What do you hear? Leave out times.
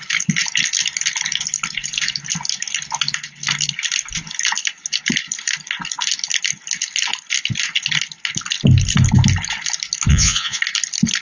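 Underwater reef ambience: a dense, steady crackle of fast clicks, typical of snapping shrimp on a reef.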